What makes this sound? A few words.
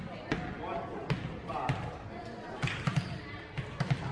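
volleyball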